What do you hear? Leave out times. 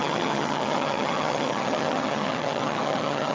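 Heavy-haulage lorry, a diesel tractor unit pulling a multi-axle low-loader trailer, driving slowly past close by: steady engine and tyre noise, loudest as it goes by.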